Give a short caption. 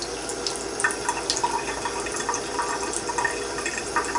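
Thin stream of water from a bathroom faucet running steadily into the sink, as a cat drinks from the stream.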